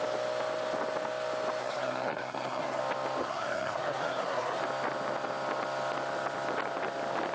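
Tow boat's engine running steadily at speed, a constant drone, over rushing water and wind on the microphone.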